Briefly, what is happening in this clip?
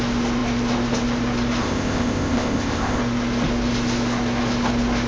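Top-loading washing machine running with its lid open, most likely filling with water for the wash: a steady rush with a constant hum underneath, and a few light clicks.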